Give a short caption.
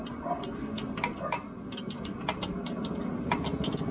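Allen wrench clicking and tapping on metal as the screws holding a jammed automatic gate motor are worked loose.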